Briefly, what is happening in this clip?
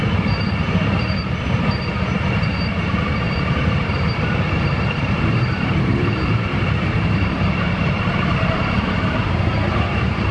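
Motorcycle engines running at low speed inside a ferry's enclosed steel vehicle deck, a steady low-heavy din.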